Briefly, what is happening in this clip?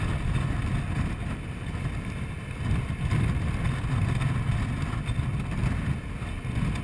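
Riding noise on a Honda Forza 125 scooter under way: a continuous, fluctuating rumble of wind on the microphone over the scooter's single-cylinder engine.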